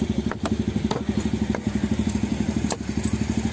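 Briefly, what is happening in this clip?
Sharp knocks and scrapes of a long knife on a spotted scat and its wooden cutting block, a dozen or so strikes spread irregularly, over the steady running of an engine.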